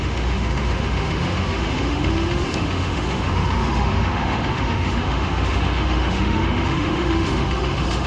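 Motorboat engine idling with a steady low rumble, as the boat moves slowly through the marina. A fainter whine rises and falls a few times in the middle.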